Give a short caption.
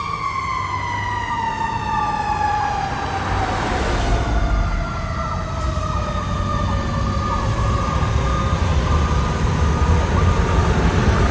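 Fire engine's mechanical siren winding down.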